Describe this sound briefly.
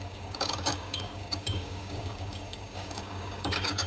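Metal spatula scraping and clinking against a glass beaker while stirring wet crystals.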